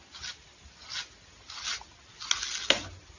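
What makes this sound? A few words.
brushing fur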